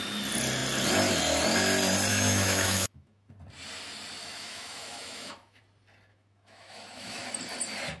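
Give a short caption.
Cordless drill working into a timber batten fixed against a stone wall.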